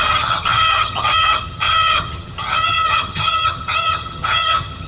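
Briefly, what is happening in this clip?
Chickens clucking.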